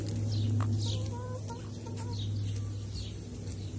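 Hens clucking softly, with short pitched calls and high chirps, over a steady low hum.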